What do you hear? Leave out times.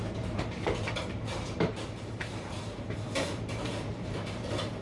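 Steady low hum of kitchen equipment.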